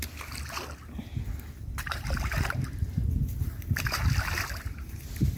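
Small silver bream and young bream tossed back into the river by hand, landing in the water with a couple of light splashes.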